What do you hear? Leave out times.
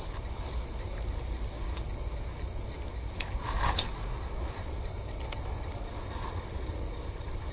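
Insects chirping in a steady, high, thin drone with small repeated chirps, over a low background rumble.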